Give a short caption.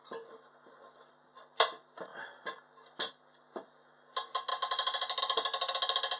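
Large snapper fishing reel being handled with a few light knocks.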